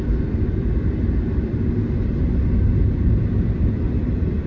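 Steady low road and tyre rumble inside the cabin of a Tesla electric car driving along a street, with no engine sound.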